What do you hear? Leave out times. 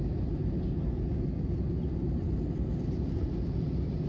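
Steady low drone of an Airbus A320-family jet airliner in flight, heard from inside the cabin: engine and airflow noise, even throughout.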